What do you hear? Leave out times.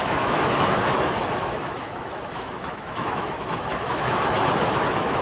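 Violent hailstorm with strong wind: a dense, continuous roar of hailstones beating down, heard from behind a window.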